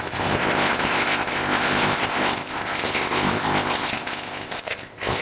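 Plastic packaging crinkling and rustling as hands rummage through and pull items out of poly mailer bags and clear plastic wrappers, continuous with a short lull about four and a half seconds in.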